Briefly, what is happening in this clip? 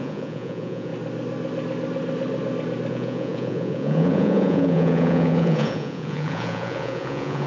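Ford Shelby GT500's supercharged 5.4-litre V8, breathing through a JLT cold air intake, running and being revved several times, the engine pitch rising and falling with each rev.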